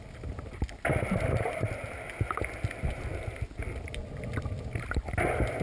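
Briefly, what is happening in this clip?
Water sound picked up by an underwater camera housing: uneven swishing and gurgling, with scattered sharp clicks and knocks.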